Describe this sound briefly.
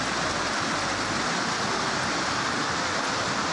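Steady rush of water from a small waterfall and a shallow stream running over rocks.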